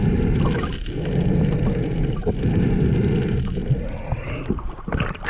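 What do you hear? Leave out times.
Water moving around an underwater camera housing: a steady low rumble and gurgle.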